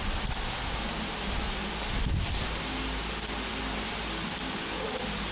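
Computer mouse buttons clicking: about half a dozen short, sharp clicks at uneven intervals. There are also two low muffled thumps, one at the start and a louder one about two seconds in.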